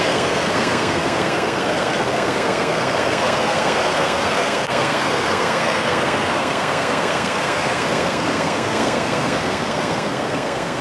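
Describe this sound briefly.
Ocean surf washing onto a beach: a steady, unbroken rush of breaking waves.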